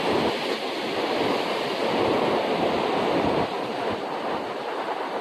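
Wind buffeting the microphone over the steady wash of surf on an open beach, a gusting rush of noise with no clear single events.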